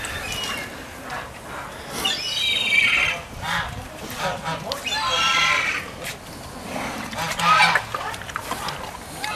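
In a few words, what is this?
animal call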